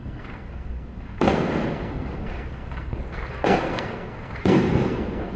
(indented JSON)
{
  "title": "Ridgewood, Queens - 4th of Juy Celebration in Ridgewood, Queens",
  "date": "2017-07-04 21:00:00",
  "description": "This recording is a soundwalk around the Ridgewood, Queens neighbourhood during the celebration of the 4th of July 2017. Lots of families gathered in the streets having barbecues and throwing fireworks. In each corner of the neighboorhood hundreds of small fireworks were bursting just above our heads. Ridgewood sounded like a war zone if it were not for the laughing and enthusiasm of everyone celebrating.\nRecorded with Zoom H6\nCarlo Patrão",
  "latitude": "40.70",
  "longitude": "-73.91",
  "altitude": "27",
  "timezone": "America/New_York"
}